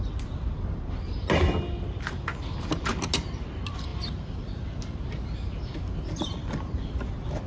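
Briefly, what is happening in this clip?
Scattered metal clicks and clinks of hand tools as a magneto puller is threaded into a scooter engine's flywheel and turned with a ratchet to pull the flywheel off.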